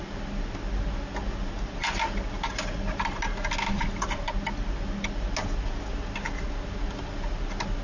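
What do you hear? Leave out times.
Irregular small clicks and taps of plastic plug-in terminal blocks and cables being handled and fitted on an alarm panel's power supply, over a steady low hum.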